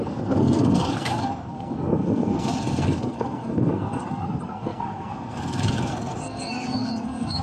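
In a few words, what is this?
dump truck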